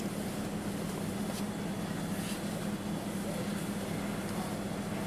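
A steady low hum over a noisy outdoor background, with the rising tyre and engine sound of a pickup truck approaching on the highway near the end.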